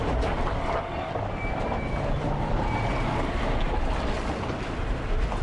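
Steady outdoor background noise with a low rumble, and a few light clicks.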